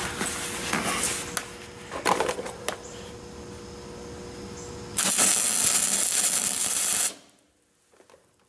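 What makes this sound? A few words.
MIG welder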